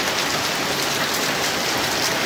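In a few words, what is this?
rain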